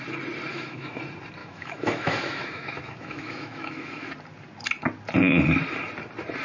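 A person biting into and chewing a lettuce-leaf cup of turkey larb, with heavy breathing through a nose stuffed by a head cold. A few sharp crunches, and a brief louder mouth sound about five seconds in.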